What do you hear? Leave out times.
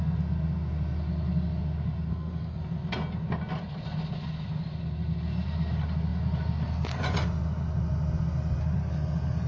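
Tata Hitachi crawler excavator's diesel engine running steadily under load as its bucket digs into a rocky hillside. Sharp knocks of the bucket against rock and stone come several times at irregular intervals.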